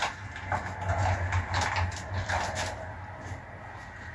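A run of light clicks and rustling handling noises, busiest in the first three seconds, over a steady low hum.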